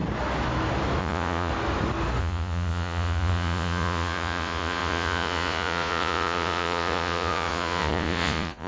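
Road traffic noise with a steady low rumble. A high whine falls in pitch from about halfway through until near the end, as a vehicle slows. The sound drops out abruptly for a moment shortly before the end.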